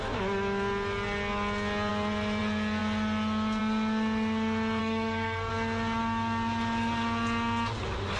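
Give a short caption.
Mazda RX-8's two-rotor Renesis rotary engine, the 192 hp 4-port version with a long-tube exhaust and Borla muffler, pulling hard under load with its pitch climbing slowly.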